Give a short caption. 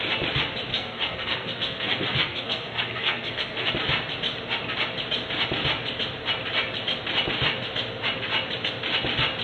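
Pouch-converting packaging machinery running, with a dense, fast, irregular clicking clatter over a steady tone.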